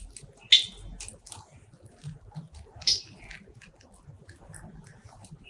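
Knife cutting through a soft lentil cake (dhoka): faint soft cutting sounds and small ticks, with two short louder strokes about half a second in and near three seconds in.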